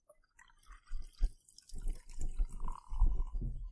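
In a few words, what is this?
pouring soda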